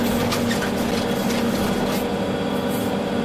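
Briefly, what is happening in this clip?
Volvo EC380D excavator heard from inside its cab: the diesel engine runs steadily under working load. Irregular knocks and clatters come through as it digs and loads.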